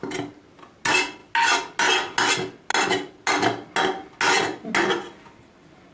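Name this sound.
spoon and pot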